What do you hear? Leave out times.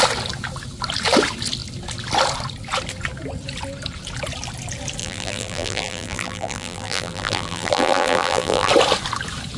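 Water splashing and trickling as a cast net is hauled through shallow muddy water and lifted out with fish in it, water streaming off the mesh.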